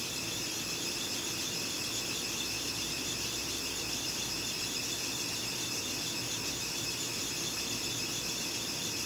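Steady high-pitched whine, several even tones together, over a low hum and hiss that stay unchanged throughout: continuous background machine noise.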